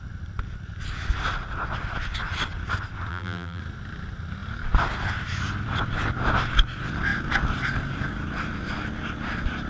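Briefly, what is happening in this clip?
Can-Am ATV engine running under way along a wet road, with tyre and road rumble.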